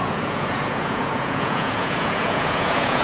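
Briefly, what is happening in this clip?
Jet engine noise of a Japan Airlines Boeing 787-8 Dreamliner rolling out on the runway after touchdown.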